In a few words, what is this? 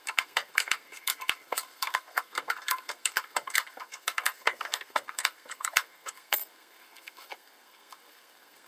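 bolt tightening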